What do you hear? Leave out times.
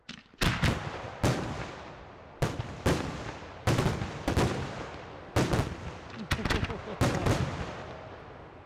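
Aerial firework shells launching and bursting overhead in quick succession: more than a dozen sharp booms, each trailing off in a long rolling echo.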